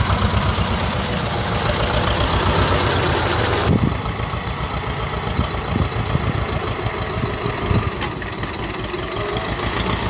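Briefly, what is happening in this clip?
Vladimirets T-25 tractor's two-cylinder air-cooled diesel running at idle with a steady, even knock.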